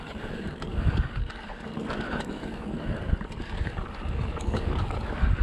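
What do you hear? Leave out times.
Mountain bike running down a rough trail, with dense rattling and clicking from the bike throughout.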